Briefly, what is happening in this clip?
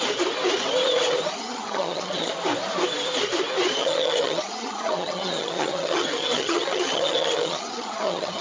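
HO-scale magnet-traction slot car running laps on a routed track. Its small electric motor whines.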